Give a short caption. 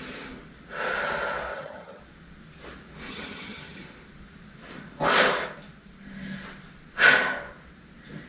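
A person breathing hard under exertion.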